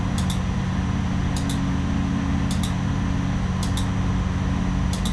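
Computer mouse clicks, about five of them roughly a second apart, each a quick press-and-release pair, as points are picked on screen. A steady low hum runs underneath.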